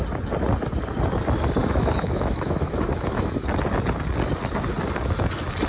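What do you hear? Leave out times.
Diesel engines of a dump truck and a crawler bulldozer running under load as the dozer pushes dumped dirt.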